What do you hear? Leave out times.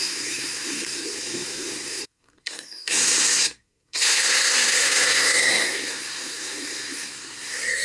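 Cordless drill spinning a square stick of wood through a jig of jigsaw blades, the blades shaving it into a round dowel. The motor's steady whine runs under a loud rasping scrape of wood. It comes in several runs with brief stops.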